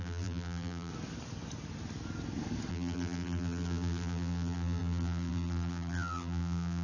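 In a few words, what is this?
engine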